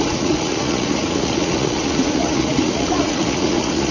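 Steady, even background noise with no distinct events, like running water or a distant machine.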